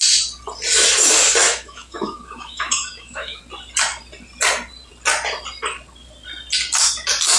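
Mukbang eating sounds of rice and fish fry eaten by hand: chewing and wet mouth clicks, with fingers squeezing and mixing rice on a plate. A string of short, irregular clicks, with one longer rustle between a half and one and a half seconds in.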